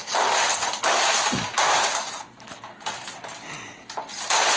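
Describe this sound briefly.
Repeated loud smashing and crashing of glass and debris being struck with a hammer.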